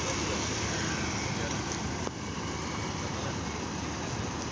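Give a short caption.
A bus engine running as the bus passes close by.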